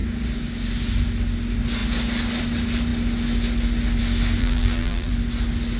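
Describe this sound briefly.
A steady low mechanical hum with one constant tone, like a building's ventilation fan, and faint soft rubbing now and then as a face is dabbed with a sponge.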